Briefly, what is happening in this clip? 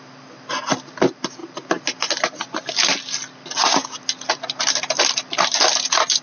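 Clear plastic shrink wrap being torn and crinkled off a small trading-card box, a busy run of crackles, sharp clicks and rustles as the wrap and the box are handled.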